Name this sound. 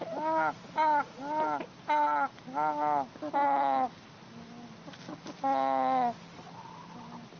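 chicken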